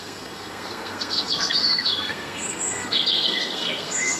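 Small garden birds singing and chirping in quick, high, twittering phrases that start about a second in and grow busier toward the end, over a steady outdoor background hiss.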